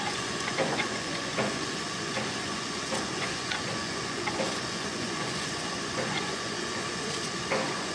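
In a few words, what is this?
herbs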